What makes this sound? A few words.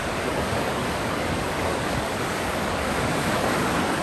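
ocean surf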